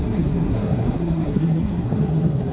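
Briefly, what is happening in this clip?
Jet airliner heard from inside the cabin during the landing roll-out: a loud, steady rumble with several tones gliding slowly downward as the aircraft slows.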